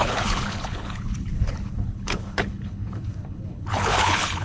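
Water splashing and sloshing as a swimmer ducks under beside a boat hull. It goes quieter midway, with a couple of sharp knocks, then there is more splashing near the end.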